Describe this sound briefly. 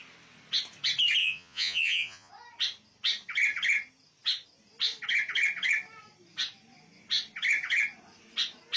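Sooty-headed bulbul (kutilang) calling vigorously: short, loud, harsh chattering notes repeated over and over in quick bursts.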